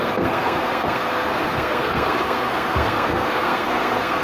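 Screwdriver driving screws into a TV power supply board on its metal chassis, the tip clicking against the screw heads and metal: two sharp clicks near the start, then a few faint ticks. A steady faint hum and hiss sit underneath.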